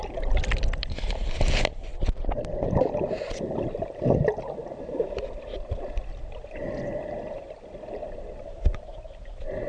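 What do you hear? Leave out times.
Muffled underwater sound recorded by a GoPro Hero inside its waterproof housing, submerged in river water: a dull rushing of the water around the housing.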